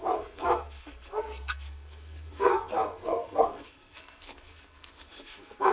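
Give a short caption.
Boxer dog barking in short, quick runs of barks: three runs.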